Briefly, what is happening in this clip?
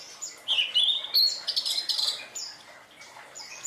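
Tledekan, a small flycatcher kept as a songbird, singing.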